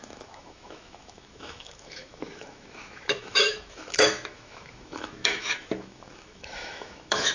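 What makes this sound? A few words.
cutlery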